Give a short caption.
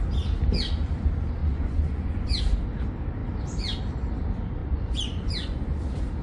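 Small birds chirping.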